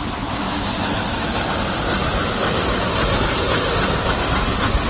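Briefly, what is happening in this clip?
Steam locomotive running, with a steady rush of steam and rail noise.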